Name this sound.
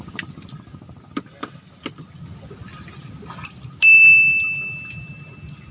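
ding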